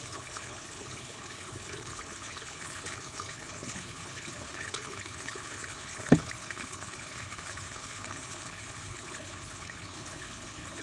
One of the oldest and most popular springs in Latgale region. People come here to fill yje bottles with fresh "holy" water
Latgale, Latvija